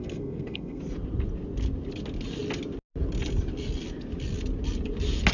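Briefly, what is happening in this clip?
Trials bike clicking and knocking as it is hopped up rocks: sharp ticks from the drivetrain and tyres and pedals striking stone, over a steady low rumble.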